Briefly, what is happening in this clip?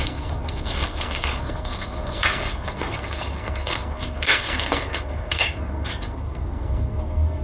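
Plastic bubble wrap crinkling and rustling as it is handled and cut with scissors, with a few sharp snips and clicks.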